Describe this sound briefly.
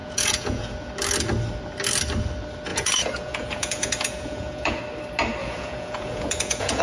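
A hand ratchet clicking in short, repeated runs as it turns the screw of a ball joint press on a steering knuckle, working a ball joint through its bore.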